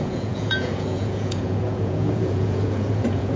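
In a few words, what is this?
cutlery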